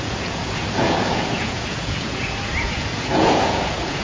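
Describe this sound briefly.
Steady outdoor hiss like falling rain.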